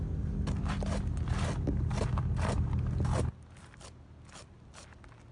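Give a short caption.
A knife blade scraping the charred skin of a roasted whole pineapple in a series of short, quick strokes.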